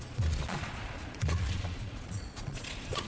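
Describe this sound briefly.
Badminton rally.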